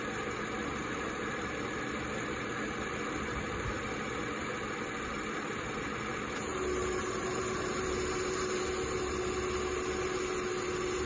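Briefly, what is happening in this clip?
Saturn Vue's 3.5 L V6 idling steadily, heard up close at the belt-driven A-Premium replacement AC compressor and clutch.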